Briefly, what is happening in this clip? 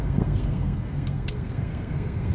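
Steady low rumble of a car driving along a city street, heard from inside the car, with a few faint ticks.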